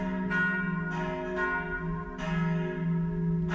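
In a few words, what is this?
church bell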